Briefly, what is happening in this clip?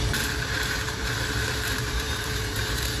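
Shielded metal arc welding with a 6010 stick electrode.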